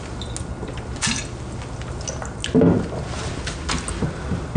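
Beer being swigged from glass bottles: quiet drinking sounds with a few small sharp clicks, the loudest just under three seconds in.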